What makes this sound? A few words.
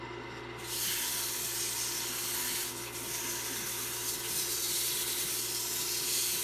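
wood lathe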